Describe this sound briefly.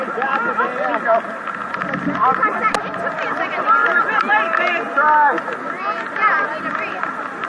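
Indistinct distant shouting and calling from rugby players and sideline spectators, with a few sharp clicks.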